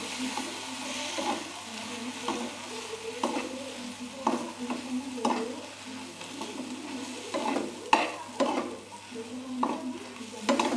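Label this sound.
stirring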